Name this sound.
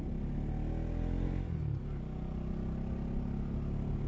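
motorcycle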